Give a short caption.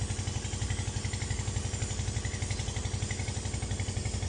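A small engine running steadily at one even speed, a low hum with a fast, regular pulse.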